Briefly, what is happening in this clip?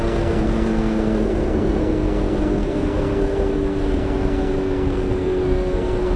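BMW S1000RR M's inline-four engine, heard from the saddle while riding at fairly steady revs.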